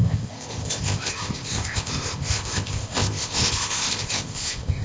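Rapid rasping strokes of a kitchen utensil worked back and forth over a hard, crusty surface, about three strokes a second.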